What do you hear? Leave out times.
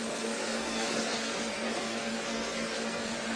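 A small water pump humming steadily, with water moving.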